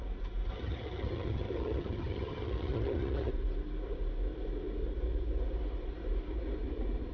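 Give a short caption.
DB Class 612 diesel multiple unit heard from inside the passenger cabin while under way: a steady low rumble of running gear and track with the diesel engine's hum running under it.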